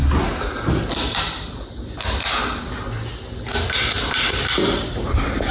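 Westinghouse Contempra hugger ceiling fan running on low speed, with runs of light mechanical clicks and ticks, busiest about three and a half seconds in.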